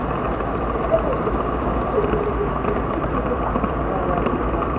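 Steady rolling rumble of an N-scale model train running along the track, picked up by a camera riding on one of its cars, with faint voices in the background.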